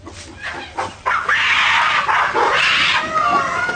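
Gorillas screaming: a few short sounds, then loud harsh screams from about one and a half seconds in, giving way to wavering, gliding calls near the end, in an aggressive clash between a young female and a silverback.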